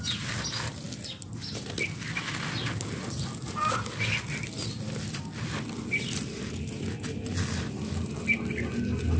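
Hands crumbling dry, compacted red-dirt slabs: gritty crunching and crackling as the soil breaks apart, with loose grit pouring down. A few short bird calls sound in the background.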